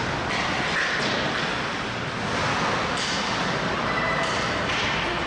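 Ice hockey skates scraping on the ice in repeated short hissing bursts over a steady rink background noise.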